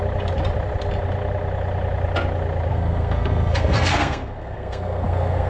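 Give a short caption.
Diesel engine of a Yanmar mini excavator running steadily while its boom works a lifting strap, with a few knocks along the way.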